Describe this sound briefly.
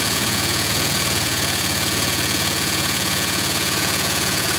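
Harbor Freight Predator 459cc single-cylinder engine, governor removed, running steadily as it drives the boat's chain-driven jet.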